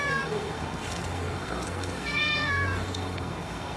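Ginger-and-white stray cat meowing for food: three meows, each falling in pitch, the first the loudest and the last starting near the end.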